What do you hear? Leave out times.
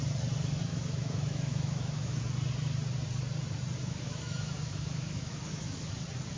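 A motor vehicle's engine running nearby: a steady low hum that slowly fades.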